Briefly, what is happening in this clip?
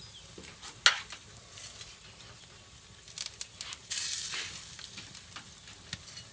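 Charcoal coals in an open Weber Smokey Mountain smoker sizzling and crackling under the meat.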